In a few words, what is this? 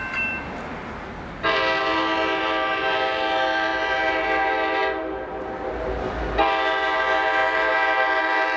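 train horn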